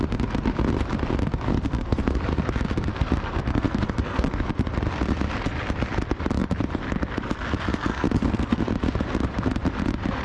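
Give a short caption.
Kerala vedikkettu fireworks: a dense, unbroken barrage of rapid bangs and crackling.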